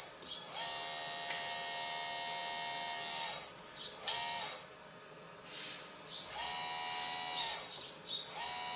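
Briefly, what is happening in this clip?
Electric hydraulic pump of a 1/14-scale RC bulldozer whining in short runs, each rising as it starts and falling away as it stops, while the dozer blade is tilted from side to side. The pump runs only while a control stick is held. A few brief louder noises fall between the runs.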